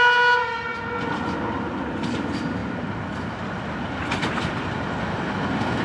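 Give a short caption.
TGM23V diesel shunting locomotive approaching at low speed.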